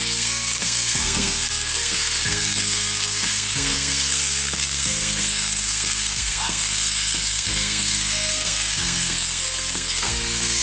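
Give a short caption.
Chopped onions and dried red chillies sizzling steadily as they fry in hot oil in a nonstick pan, stirred now and then with a spatula: onions being fried for the tempering of a nihari.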